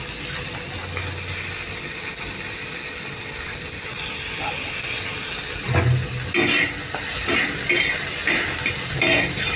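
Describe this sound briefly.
Silkworm pupae frying with onion and green chilli on a flat pan, a steady sizzle.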